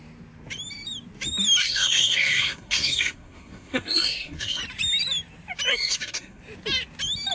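A flock of gulls calling close by, one short harsh call after another. Several call at once, overlapping, about one and a half to two and a half seconds in.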